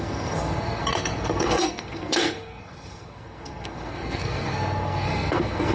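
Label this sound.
transmission parts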